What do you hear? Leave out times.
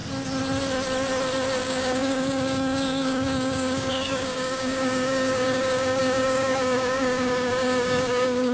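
A large black carpenter bee buzzing steadily, a low-pitched drone with a rich hum, as it bores a nest hole into a bamboo stick.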